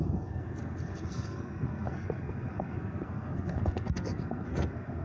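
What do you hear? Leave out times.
Steady low outdoor rumble, with scattered light clicks and scrapes.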